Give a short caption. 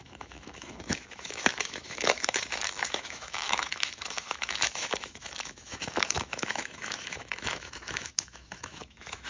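Thin printed paper wrapper crinkling and tearing as it is crumpled and pulled open by hand to free a small toy figurine.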